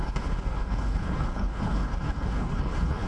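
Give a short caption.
Steady engine and road noise inside the cab of the Dominator 4 storm-chasing vehicle as it drives at speed.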